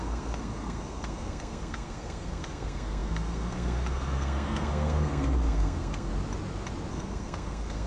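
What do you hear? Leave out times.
Car turn indicator ticking steadily inside the cabin of a car stopped with its engine idling low underneath.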